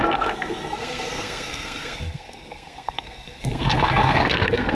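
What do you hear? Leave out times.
Scuba diver breathing underwater through a regulator.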